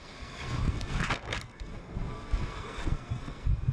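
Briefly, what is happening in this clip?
Breaking surf and churning foam right at a kayak as it pushes out through the waves, with wind buffeting the microphone.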